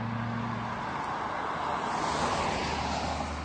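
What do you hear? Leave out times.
A car drives past close by.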